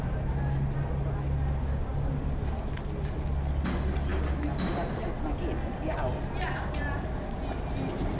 zwei hundebesitzerinnen im gespräch, verkehrsgeräusche der aachenerstrasse, morgens
soundmap nrw: topographic field recordings - social ambiences